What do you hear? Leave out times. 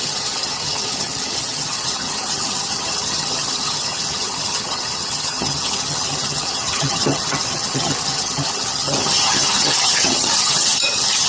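Vegetables sizzling as they stir-fry in a metal pan, with a steel ladle scraping and clinking against the pan as they are stirred.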